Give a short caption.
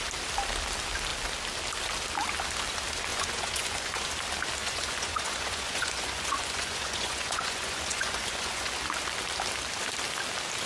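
A steady crackling hiss with many scattered sharp ticks, unchanging throughout, like rain on a surface.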